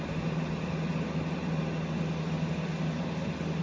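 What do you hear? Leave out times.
Gree 10,000 BTU window air conditioner running: a steady rush of fan air over a low, even hum.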